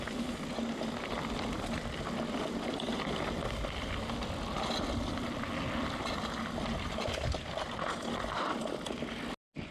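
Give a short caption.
Mountain bike ridden fast over a dirt forest trail: a steady rumble of tyres and riding noise with frequent short knocks and rattles as the bike goes over bumps, and a steady low hum underneath.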